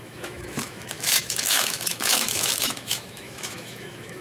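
A trading-card pack's foil wrapper being torn open and crinkled: a run of crackly rustles from about one to three seconds in.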